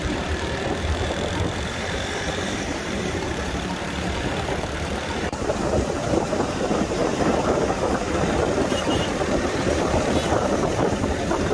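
A motor vehicle's engine running steadily, growing louder and rougher about five and a half seconds in.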